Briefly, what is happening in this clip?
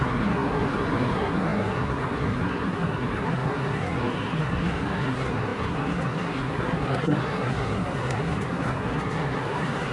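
Motorboat engine running steadily.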